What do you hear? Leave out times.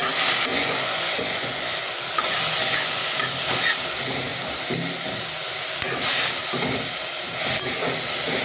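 Fiddlehead ferns (niuro) sizzling in hot oil in a metal pan, with a metal spatula repeatedly scraping and stirring them.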